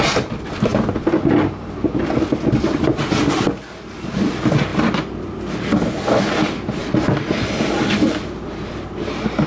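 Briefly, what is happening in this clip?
Crinkling and rustling of plastic wrap being pulled off a clear plastic punch bowl, with clatter from handling the plastic parts.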